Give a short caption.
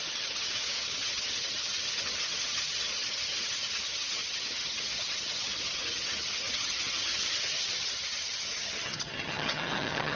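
Hail coming down steadily: a dense, even hiss of hailstones striking the ground and nearby surfaces.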